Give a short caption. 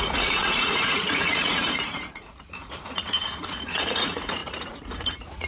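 Sorted recyclables clinking and clattering as a black plastic bag of them is tipped into a large woven bulk bag, with the plastic bag rustling.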